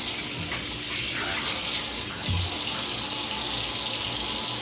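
Kitchen sink faucet running steadily, the water splashing over bok choy stalks being rinsed under it at first. One dull thump about two and a half seconds in.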